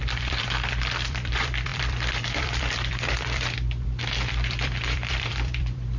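Clear plastic packaging bag crinkling and rustling as it is handled and opened to take out the garment, in irregular spells with a short lull about four seconds in.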